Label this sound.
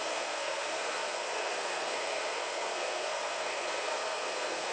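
resonance generator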